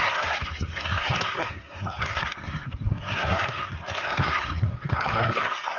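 Feet wading through shallow river water over stones, splashing and swishing with each stride in a steady walking rhythm.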